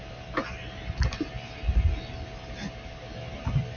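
A few faint, sharp clicks and soft low taps from working the computer while a drawing is selected and erased, the loudest click about half a second in.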